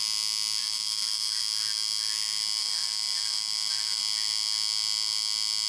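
Electric tattoo machine buzzing steadily as its needle works over an existing tattoo on skin.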